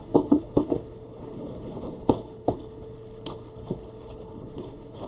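Sheets of paper being leafed through and handled, giving a few soft crinkles and taps, several in quick succession in the first second and a few more spaced out after, over a faint steady hum.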